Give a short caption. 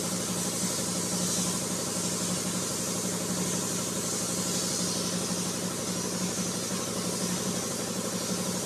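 Air compressor running with a steady motor hum that holds the same pitch throughout.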